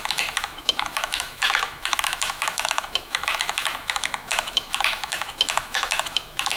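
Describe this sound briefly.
Mechanical keyboard with Gateron Silver Pro linear switches being typed on quickly: a dense, steady stream of key clacks.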